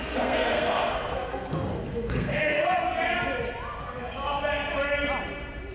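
A basketball bouncing on a gym court amid shouting voices, echoing in a large gymnasium. The shouts are held and are loudest around three seconds in.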